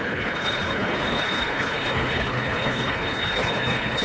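Steady rush of wind on the microphone of a moving motorcycle, with the engine running underneath and a thin, steady high whine.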